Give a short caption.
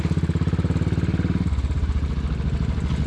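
Royal Enfield Classic 500's single-cylinder engine running at low speed under load on a muddy, rocky track, its firing strokes heard as an even beat.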